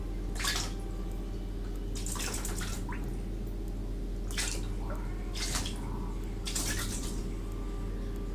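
Shallow bathwater splashing and dripping in a bathtub as a cat paws at it, in five short bursts over a low steady hum.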